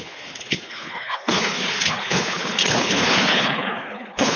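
Aerial fireworks shells bursting in quick succession: about half a dozen sharp bangs, each with a long echoing tail, heard through a phone's heavily compressed audio.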